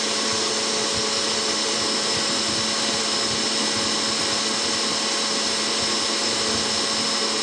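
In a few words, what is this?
stand mixer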